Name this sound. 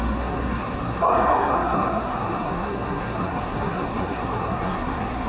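metro train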